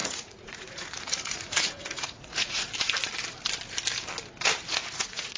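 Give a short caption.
Blue shipping tape being peeled off a new Epson EcoTank ET-8550 printer's plastic casing and crumpled into a ball: an irregular run of short rips, crackles and crinkles, with clicks of the printer's lid and panels being handled.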